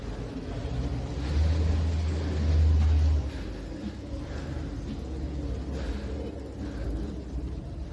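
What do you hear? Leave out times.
Street traffic ambience.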